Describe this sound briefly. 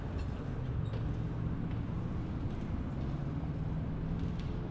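Steady road and traffic noise from a moving car in city traffic: tyre and air rush with the hum of nearby vehicle engines, and a couple of brief knocks.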